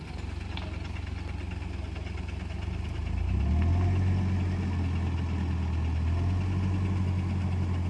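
Diesel engine of a wheel loader idling with a steady low rumble, which grows louder from about three seconds in and eases back near the end.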